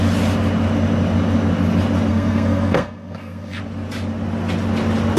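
Steady low mechanical hum of kitchen machinery, broken by a single sharp knock about two and a half seconds in. After the knock the hum drops away and slowly builds back. A click comes near the end.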